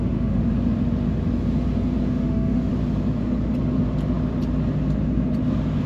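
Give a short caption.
Car cabin noise while driving: a steady low road and engine rumble heard from inside the car.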